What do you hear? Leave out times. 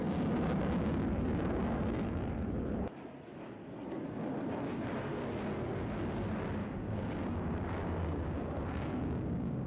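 Twin-engine F/A-18-type jet fighter flying a display pass.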